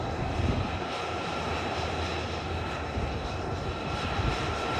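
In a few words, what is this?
jet engine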